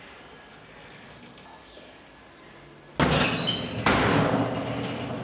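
A door being burst open: a sudden loud crash about two and a half seconds in, with a ringing, glassy rattle. A second sharp bang follows just under a second later, and the noise then dies away slowly.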